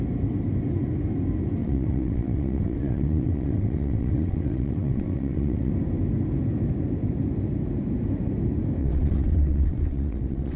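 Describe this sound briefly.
Steady low rumble in an airliner cabin as the plane rolls on the ground, with a faint steady whine.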